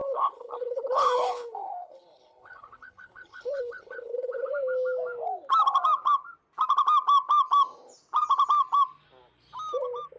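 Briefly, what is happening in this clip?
Zebra dove (perkutut) singing, phrase after phrase: quick runs of short higher cooing notes alternating with lower, falling coos.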